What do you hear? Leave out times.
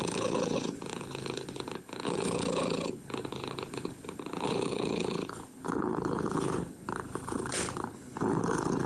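Tabby cat purring steadily.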